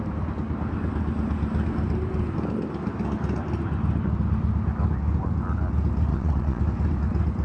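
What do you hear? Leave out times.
Jet engines of a Boeing 777 rolling along the runway.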